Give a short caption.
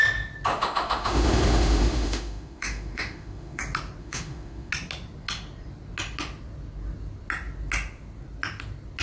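A short rustle.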